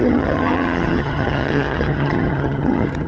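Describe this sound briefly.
Motocross bike engine at racing speed, revving up and falling off again and again.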